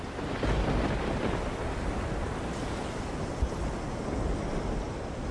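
Wind gusting hard on the microphone over waves at sea, a dense, loud rushing that swells about half a second in.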